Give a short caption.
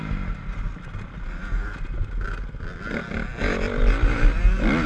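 Honda CRF250 motocross bike's four-stroke single-cylinder engine under a rider, revving up and falling back again and again as it is ridden hard around the track and shifted through the gears. Heavy wind buffets the microphone.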